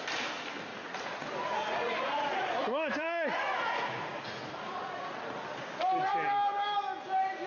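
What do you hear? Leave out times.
Ice hockey game sounds in an echoing rink: spectators talking and shouting, with sharp slaps and thuds of pucks, sticks and players against the boards.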